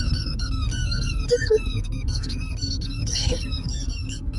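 A German Shepherd chewing a rubber squeaky toy, making it squeak over and over in a fast, continuous run of short, high squeaks, with a short noisy burst about three and a half seconds in.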